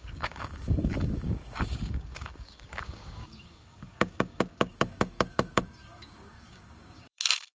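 Footsteps on a dirt road with low rumbling on the microphone, then about halfway through a quick, even run of about ten sharp clicks, roughly six a second.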